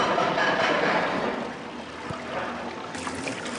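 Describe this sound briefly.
Small tiered garden fountain: water pouring from a spout into a stone basin and trickling on steadily.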